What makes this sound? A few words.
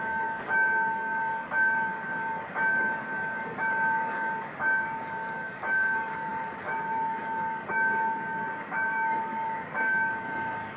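level crossing bell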